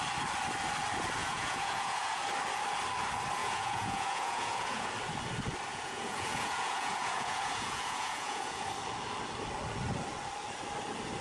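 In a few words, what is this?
band sawmill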